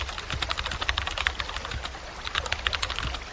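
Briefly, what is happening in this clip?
Computer keyboard typing: a fast, continuous stream of key clicks with a few brief pauses.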